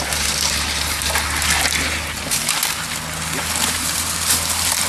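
Dry leaf litter crackling and crunching under footsteps and the wheels of a pushed ground-penetrating radar cart, many small crackles over a steady low hum.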